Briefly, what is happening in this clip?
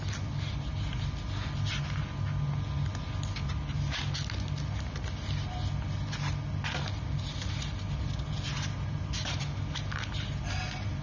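Thick wallpaper sample book being handled and its pages turned.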